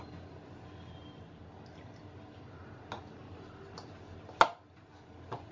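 Dough being kneaded by hand in a bowl: soft wet squishes of the dough with a few sharp knocks and clicks against the bowl, the loudest about four and a half seconds in and several more near the end.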